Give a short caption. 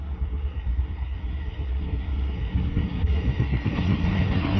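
Two coupled DB Class 648 diesel multiple units approaching and passing close by, growing steadily louder to a peak with a rapid clickety-clack of wheels over rail joints.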